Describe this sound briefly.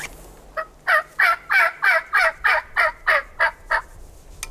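Turkey calling.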